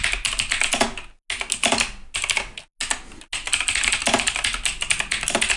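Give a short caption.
Fast typing on a computer keyboard, coming in runs of keystrokes broken by short pauses.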